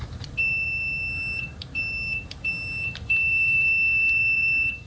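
AstroAI DT202 clamp meter's continuity beeper sounding a loud, steady high-pitched tone at its maximum output of about 82 dB. It beeps in four stretches as the test leads make and break contact, and the last stretch is the longest, about a second and a half.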